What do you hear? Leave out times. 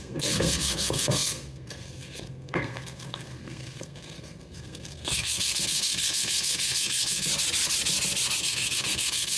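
Wood being hand-sanded with sandpaper on a block, in quick back-and-forth strokes.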